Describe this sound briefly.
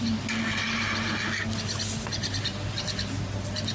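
Artline 509A marker scratching across paper.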